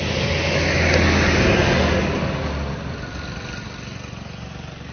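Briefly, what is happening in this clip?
A road vehicle passing close by.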